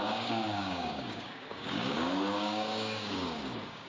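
Engine of a scrap-built formula-style car revving up and dropping back twice, its pitch rising and falling each time.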